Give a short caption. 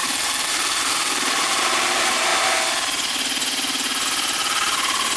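Cordless drill driving a 1¼-inch hole saw into the two-layer sheet-steel lid of an ammo can, cutting through the top layer: a steady motor whine over the grinding of the saw teeth in metal.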